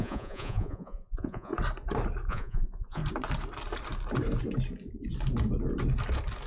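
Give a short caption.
A cardboard trading-card box, 2019-20 Chronicles basketball, being handled and opened by hand: an irregular run of crinkles, taps and clicks.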